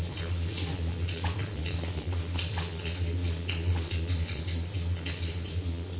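Scattered light clicks and taps, several a second and uneven, over a steady low hum.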